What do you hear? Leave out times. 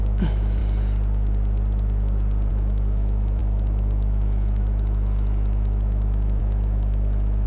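Steady low electrical hum at mains frequency with faint overtones, unchanging throughout.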